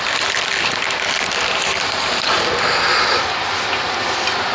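Crackly rustling of gloved hands and a plastic bag as dry rub is scooped up and rubbed onto a raw pork shoulder. The crackle is busiest in the first two seconds, then settles into a softer rustle.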